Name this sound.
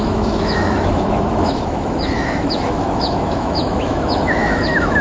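bulbul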